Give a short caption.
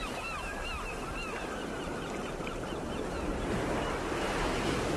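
Ocean surf.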